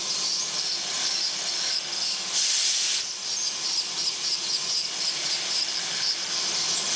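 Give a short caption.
High-speed dental handpiece with a diamond bur cutting a tooth.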